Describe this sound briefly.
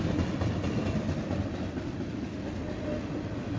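Freight train cars, covered hoppers and tank cars, rolling past with a steady rumble and clatter of steel wheels over the rail joints.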